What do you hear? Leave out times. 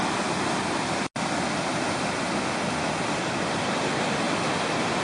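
Waterfall cascading down a rock face.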